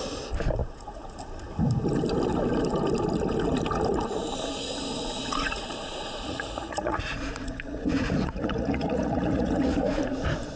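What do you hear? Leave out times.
Scuba regulator breathing heard underwater: a hiss as air is drawn through the demand valve.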